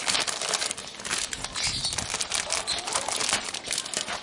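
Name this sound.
plastic bag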